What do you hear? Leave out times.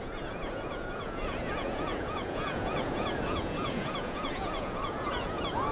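Waves washing on a beach as a steady surf noise.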